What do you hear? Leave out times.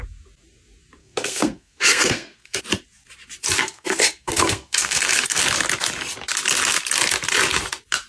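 Packages being unboxed and handled: a cardboard box set down with a thunk, several runs of packaging rustling and tearing, and many sharp taps and clicks from plastic cases and products being handled.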